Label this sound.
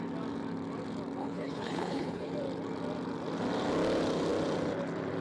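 race boat engine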